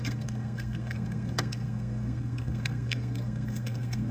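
Computer keyboard keys clicking in short, irregular taps as code is typed, one tap louder about one and a half seconds in, over a steady low electrical hum.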